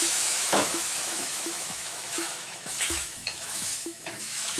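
Cold water hitting a very hot wok of frying sweet potatoes and onions: a loud hiss and sizzle that slowly dies down. In the second half, a wooden spatula scrapes and knocks as the mixture is stirred.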